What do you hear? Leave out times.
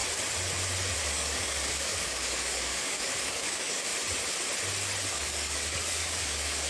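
Water spilling over a small concrete weir into a shallow stream.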